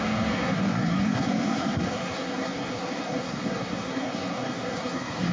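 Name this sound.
car engine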